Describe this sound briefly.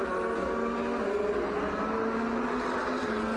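Several Formula One cars' turbocharged V6 engines running at once on the wet circuit, their pitches wavering up and down as they rev and lift.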